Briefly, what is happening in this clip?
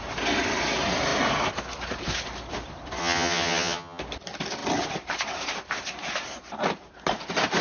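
Large cardboard shipping box being handled and opened. A steady rubbing along the taped edges gives way to irregular scrapes and sharp knocks as the box is moved and the lid lifted.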